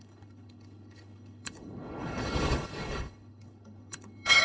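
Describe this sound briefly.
Pot of water boiling on a stove over a steady low hum.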